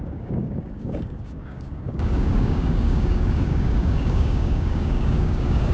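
Wind buffeting the microphone on a moving bicycle. About two seconds in, it cuts abruptly to the inside of a moving van: a loud, steady low rumble of engine and road noise with wind rushing through the open windows.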